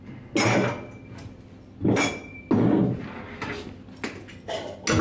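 Metallic knocks and clinks from an espresso machine portafilter and its steel basket being handled: about five separate strikes, two of them with a short ringing tone.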